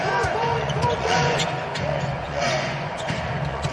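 Basketball being dribbled on a hardwood court, irregular sharp bounces, with faint voices in the arena behind.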